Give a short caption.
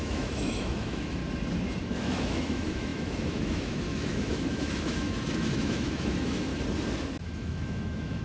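Freight train cars rolling past, wheels clacking over the rail joints, with a thin steady high wheel squeal.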